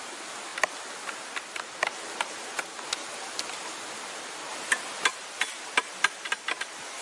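A wooden mallet knocking on wood again and again: short, sharp knocks at uneven intervals, coming quicker and louder about five to six and a half seconds in. A steady hiss runs underneath.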